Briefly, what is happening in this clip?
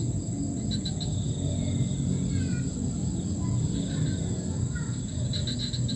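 Insects trilling steadily at a high pitch.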